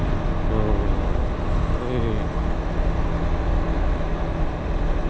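Honda CBR150R single-cylinder motorcycle engine running steadily while cruising at about 50 km/h, mixed with heavy wind rumble on the bike-mounted camera's microphone.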